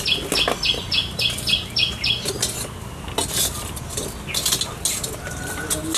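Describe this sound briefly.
Metal tongs clinking against charcoal and a clay charcoal stove in scattered, irregular clicks.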